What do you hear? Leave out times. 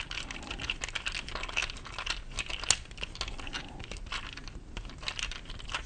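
Screws being tightened with a hand screwdriver into the handle of a folding lock-pick tool: scattered small metal clicks and scraping, with the stacked steel picks rattling as the tool is turned in the hands.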